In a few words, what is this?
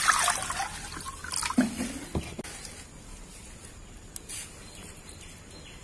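pouring water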